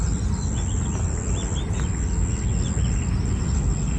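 Open-air ambience: a steady low rumble with a few faint, short bird chirps and a thin, steady high whine.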